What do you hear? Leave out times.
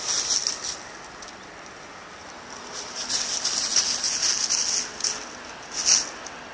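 Footsteps crunching and rustling through dry fallen leaves and grass, in uneven bursts.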